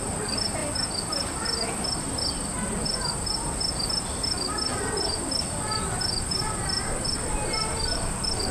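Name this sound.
insects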